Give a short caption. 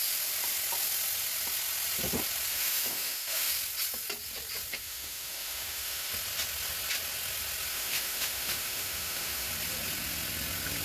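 Ground seasoning frying and sizzling in a steel wok over a gas flame, stirred with a metal spatula that scrapes and knocks against the pan now and then.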